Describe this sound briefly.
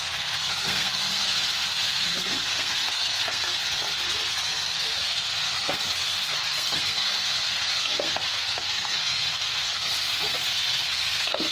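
Hot oil in a kadai sizzling steadily as yogurt-and-spice-marinated chicken pieces are added and fry, with a steady hiss.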